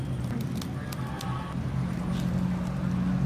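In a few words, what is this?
engine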